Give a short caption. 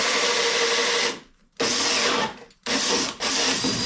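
Cordless drill running a hole saw through a wooden cabinet panel, cutting an access hole for pipes.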